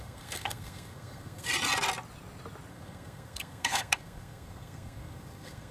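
A metal spoon scraping and knocking against a metal wok: a short scrape about two seconds in, then a few sharp clicks around four seconds in.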